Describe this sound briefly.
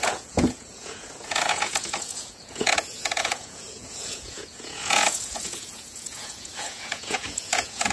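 Traditional wooden lever oil press squeezing a sack of ground seed paste: faint, irregular creaks, clicks and crackles from the wooden pole, plank and strained sacking as oil is pressed out.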